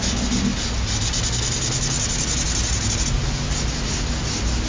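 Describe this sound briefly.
Yellow colouring pen scratching back and forth on paper as an area is shaded in with quick strokes.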